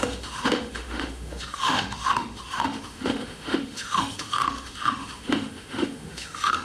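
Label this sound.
ice chewing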